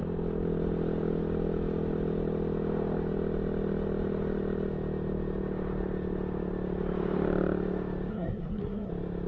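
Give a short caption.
Yamaha Y15ZR's 150cc single-cylinder engine running through a YYPang SD3 aftermarket exhaust on the move, over wind rumble.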